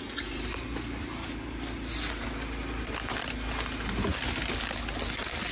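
Handling noise on a handheld phone's microphone: scattered rustles and a few sharp knocks, the loudest about halfway through and a cluster near the end, over a low steady rumble.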